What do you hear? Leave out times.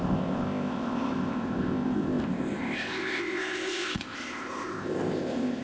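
Several sports-prototype and GT3 race cars passing at speed, their engine notes overlapping and rising and falling in pitch, with quick steps in pitch as they change gear.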